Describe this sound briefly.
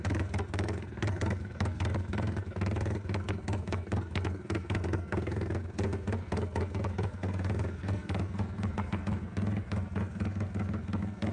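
Yamaha Sniper 150's single-cylinder four-stroke engine running loud and close, at a fairly steady speed.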